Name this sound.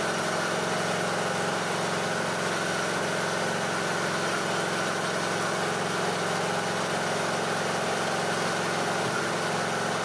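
lawn mower engine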